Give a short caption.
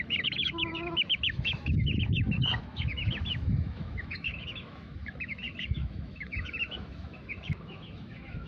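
Small birds chirping continuously in quick, short high notes.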